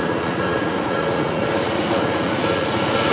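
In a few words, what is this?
train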